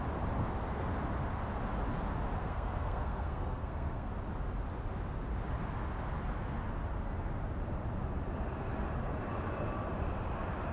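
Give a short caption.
Steady road noise from a car driving at speed: a constant low rumble of tyres and wind. Faint high whines drift in and out.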